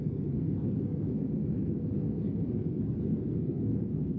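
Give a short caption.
Steady cabin noise of a jet airliner in flight: an even, unbroken low rumble of engines and airflow.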